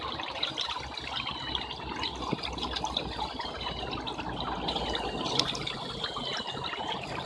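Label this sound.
water splashing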